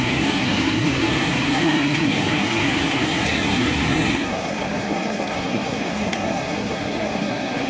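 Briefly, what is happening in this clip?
Diesel engines of a Case 770 backhoe loader digging and a John Deere tractor, running steadily with a constant hum.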